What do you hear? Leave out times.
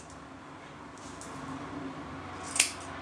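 Metal scissors snipping through thick beard hair.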